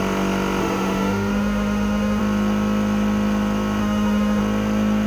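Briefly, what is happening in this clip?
Rebuilt Mercury 115 outboard motor running hard at planing speed.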